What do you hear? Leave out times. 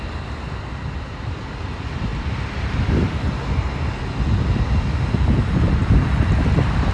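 City street ambience: steady road traffic noise from passing cars.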